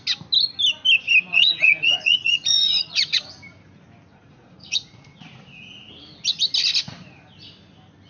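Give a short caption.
Oriental magpie-robin singing in full voice.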